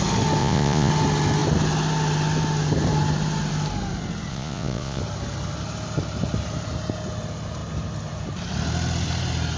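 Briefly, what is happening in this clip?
John Deere 5050 D tractor's three-cylinder diesel engine running under load as it pulls a trolley heaped with soil.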